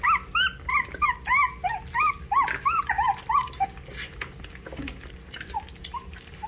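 Puppy whining in a quick run of short high whines, each rising then falling, about three a second for the first four seconds, then a few fainter ones later on. Faint clicks of puppies eating dry kibble from a steel bowl sound underneath.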